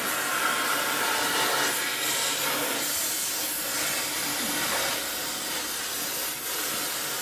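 Gas cutting torch burning with a steady hiss.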